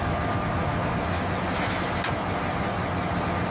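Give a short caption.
Steady rumble and hum of heavy machinery as a sensor is lowered on a cable into a borehole.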